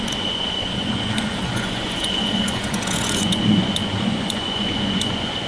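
A fishing reel clicking during a carp fight: scattered single clicks, with a short rapid run of clicking about three seconds in as the drag gives line. A steady high-pitched whine runs underneath.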